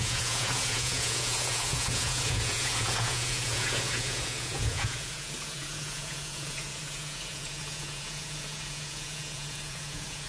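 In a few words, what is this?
water tap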